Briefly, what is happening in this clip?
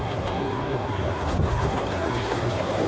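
Hot pasta cooking water poured from a steel saucepan through a mesh strainer into a pot, a steady trickling pour.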